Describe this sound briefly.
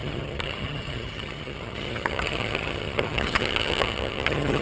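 Ice skate blades scraping and carving on the ice, with air rushing over a helmet-worn camera's microphone, louder in surges as the wearer skates hard. Scattered sharp clacks of sticks and puck, with faint distant shouts from players.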